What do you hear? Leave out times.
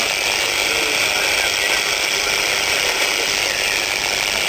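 Steady hiss of band noise from a homebrew three-transistor direct-conversion HF receiver's audio output, boosted by an LM386 amplifier, with no station tuned in.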